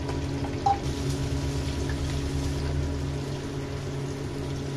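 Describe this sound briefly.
Onion-tomato masala sizzling in a steel kadai over a steady motor hum, with the spatula scraping and tapping the pan now and then.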